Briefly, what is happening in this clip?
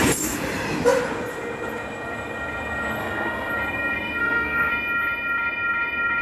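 Ethanol tank cars of a freight train rolling past at speed, wheels clacking rhythmically over the rail joints and crossing.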